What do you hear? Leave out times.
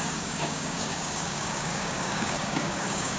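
GWR 0-6-0 pannier tank steam locomotive 6430 running, with steam hissing, growing louder as it comes close. After a sudden cut to a quieter scene.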